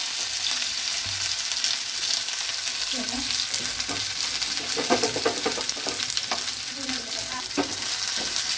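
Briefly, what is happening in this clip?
Ginger, garlic and curry leaves sizzling and crackling in hot oil in a pan, a steady spitting hiss.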